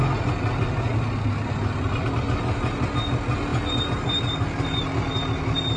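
Two-stroke ATV engine running steadily at low trail speed, ridden gently while it warms up, with the rattle and rumble of the ride. About halfway through, a thin high-pitched squeal starts coming and going over it.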